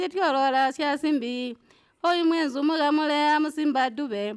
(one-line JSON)
{"title": "Tusimpe Pastoral Centre, Binga, Zimbabwe - Regina's lullaby for a girl...", "date": "2016-07-06 11:30:00", "description": "...during the second day of our workshop, we talked at length about the culture among the Batonga and how it is passed on traditionally especially among women and children… Regina, community based facilitator for Kariyangwe sung a beautiful lullaby for us as an example… we encourage her to sing again and record herself...", "latitude": "-17.63", "longitude": "27.33", "altitude": "605", "timezone": "GMT+1"}